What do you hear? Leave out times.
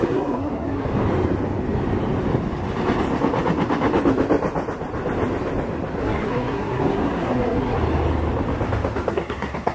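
Double-stack intermodal freight train rolling by at about 50 mph: a steady rumble of steel wheels on rail, with repeated clacking as the cars pass over the track.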